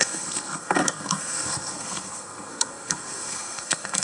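A handful of sharp, irregular clicks and small handling knocks from a handheld flashlight as it is handled and switched back on, several clustered about a second in.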